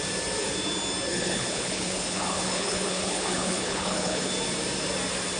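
YD2513-R flatbed UV printer running while printing ceramic tiles: a steady rushing hum with a low steady tone underneath.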